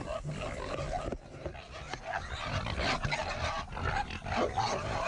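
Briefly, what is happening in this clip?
A group of hungry Red Wattle pigs grunting and calling loudly and irregularly at feeding time, crowding in for the feed.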